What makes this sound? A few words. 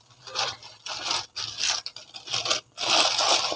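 paper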